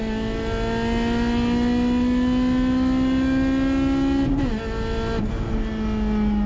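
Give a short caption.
Car engine heard from inside the cabin under hard acceleration, its pitch climbing steadily and falling sharply at each gear change, several times over.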